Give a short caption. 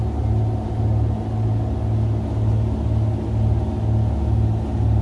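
Engines of a 1982 Bertram sportfishing boat running under way.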